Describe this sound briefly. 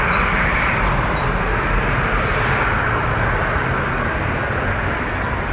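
Airbus A380's four jet engines running at low thrust as the airliner sits on the runway before take-off: a steady rumble and hiss.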